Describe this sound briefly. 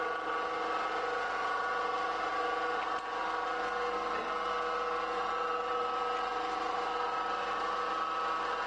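Carba-Tec benchtop milling machine running steadily with a fly cutter in the spindle, milling serrations into a perspex rosette, with a few faint clicks along the way.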